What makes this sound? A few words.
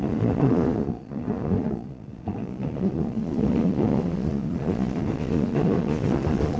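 train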